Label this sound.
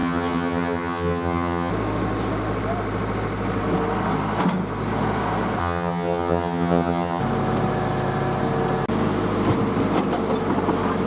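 backhoe loader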